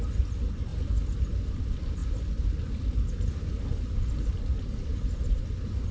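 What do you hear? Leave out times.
Wind buffeting the microphone: a steady, gusty low rumble.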